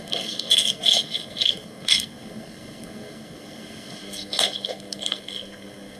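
Two metal spoons working thick, sticky chocolate cookie dough: soft scraping and squishing for about a second and a half, then a sharp metal click, and another click about two and a half seconds later. A faint steady hum underneath.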